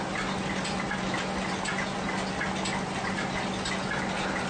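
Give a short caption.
Mechanical clock ticking steadily, with a faint steady hum underneath.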